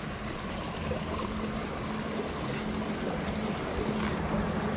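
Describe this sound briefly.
A steady engine hum that grows louder as it goes on, over the wash of flowing creek water.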